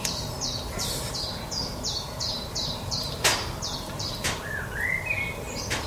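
A songbird singing: a quick run of about a dozen short, high, falling notes, three or four a second, then a lower rising warble. Two sharp clicks about a second apart fall in the middle.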